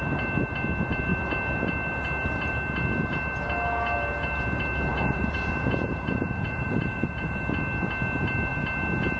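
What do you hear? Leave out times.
Railway level crossing bells ringing continuously in rapid strokes.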